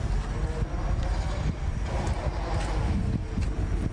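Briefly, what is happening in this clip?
Steady low rumble, with a few faint wet clicks from a boiled octopus being bitten and chewed.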